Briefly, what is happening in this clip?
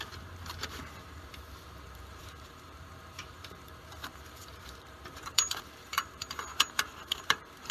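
Irregular sharp metallic clicks and clinks of a wrench being worked on the transmission cooler line flare nuts at the side of the transmission, over a low steady hum.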